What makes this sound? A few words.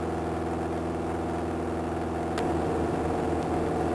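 aircraft engine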